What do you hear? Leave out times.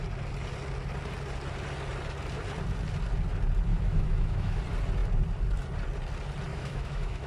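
Heavy rain beating on a car's windshield and roof, heard from inside the moving car over a steady low engine and road rumble.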